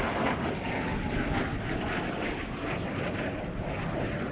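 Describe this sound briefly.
A US Navy F/A-18 Hornet jet flying past, a steady rushing jet noise that holds level throughout.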